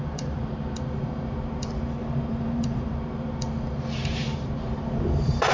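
Computer mouse clicking: sparse single clicks about once a second over a low steady hum. There is a brief soft hiss a little past the middle and a louder double clack near the end.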